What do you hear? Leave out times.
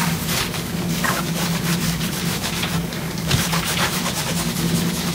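An electric clothes iron sliding back and forth over white cotton pants on a padded ironing board, used dry without steam: faint, irregular rubbing strokes over a steady low hum.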